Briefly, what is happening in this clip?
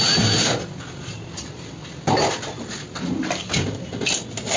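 Tool and handling noise from PVC ceiling panel fitting overhead.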